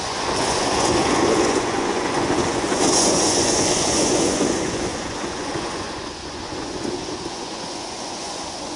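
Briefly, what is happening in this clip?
Golf cart driving fast over a gravel driveway, its tyres crunching and scattering gravel through the turns.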